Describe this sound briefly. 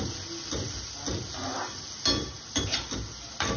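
Steel spatula stirring and scraping chopped capsicum sautéing in hot oil in a stainless steel kadai, over a steady sizzle.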